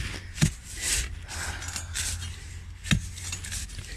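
Long metal digging tool striking down into hard soil beside a thick root, two sharp clinking impacts about two and a half seconds apart, with faint scraping of earth between them.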